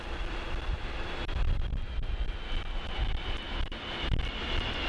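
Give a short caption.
A Boeing 777 twin-engine jet on final approach passes low overhead with its landing gear down. The whine of its turbofans grows louder.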